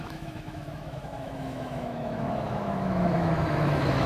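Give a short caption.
Volkswagen Lupo with twin R32 VR6 engines accelerating hard through the gears. The engine note climbs and drops back at each of several upshifts.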